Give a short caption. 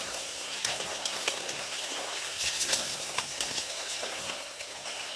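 African elephants wading and splashing in a shallow waterhole: continuous sloshing and splashing of water, with frequent louder splashes.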